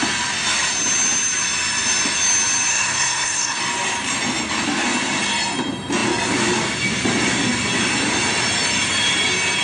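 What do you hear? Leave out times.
Freight train rolling past, its steel wheels rumbling and clattering on the rail, with several high, thin wheel squeals whining over it.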